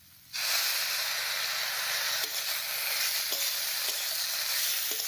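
Loud sizzling that starts suddenly about half a second in, as wet cumin and ginger paste hits the hot oil in a wok of fried banana stem. It goes on steadily while the mixture is stirred, with a few light clicks of the spatula.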